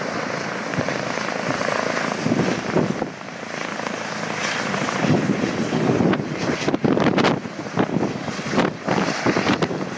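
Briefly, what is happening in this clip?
Medical helicopter flying in and landing on a helipad, its rotor and engine running steadily.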